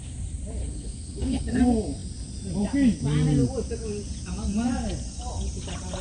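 A steady, high-pitched insect chorus runs throughout, with a person's voice talking in short stretches over it.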